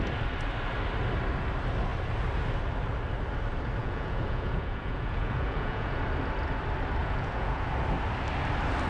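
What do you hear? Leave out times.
Steady low wind rumble on the microphone and road noise from a moving vehicle, swelling and easing a few times.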